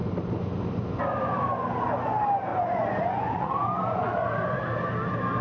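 Emergency vehicle siren wailing, cutting in abruptly about a second in, its pitch falling, then rising and levelling out, over a steady low vehicle engine hum.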